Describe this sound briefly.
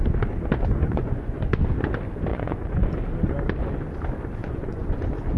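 Many fireworks and firecrackers going off at once: a continuous rumble of bangs with frequent sharp cracks, none standing out above the rest.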